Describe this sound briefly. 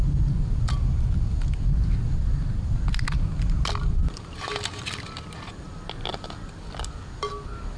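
Raw crabs being cleaned by hand in a clay pot of water: sharp clicks and snaps of shell as claws and legs are broken off, with water sloshing.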